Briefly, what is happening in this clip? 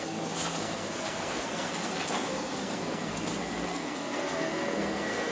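City street traffic: a passing car's engine hum and tyre noise over a steady traffic din, with a few brief clicks.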